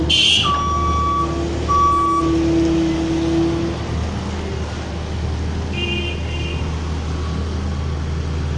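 JCB 170 skid-steer loader's diesel engine running steadily with a deep hum while it pushes garbage with its bucket. A brief high squeal comes near the start, followed by two steady beeps about a second and one and a half seconds in.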